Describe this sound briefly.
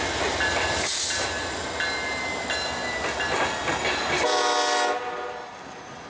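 A Norfolk Southern ethanol tank train passing, led by an SD70M-2 and a GE Dash 9 diesel: engine rumble and wheels clacking over the rail joints.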